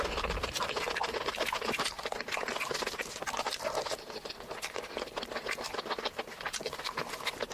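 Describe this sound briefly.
Close-miked eating sounds of a person eating rice and curry by hand: wet chewing and lip smacking mixed with the squish of fingers working the saucy rice, a dense run of small clicks and smacks that keeps going.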